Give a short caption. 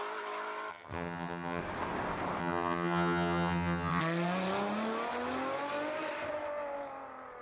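Lamborghini Aventador V12 engines revving hard, in three clips cut together. In the first and last clips the revs climb in long rising sweeps.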